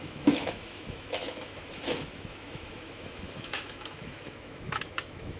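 A handful of light clicks and taps, spaced a second or so apart, from a laptop and a small screwdriver being handled on a hard work surface. Two quick taps come close together near the end, as the screwdriver tip meets a screw in the laptop's plastic base.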